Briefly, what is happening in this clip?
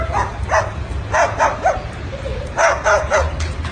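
Short, dog-like yapping barks, about a dozen of them in loose pairs and threes.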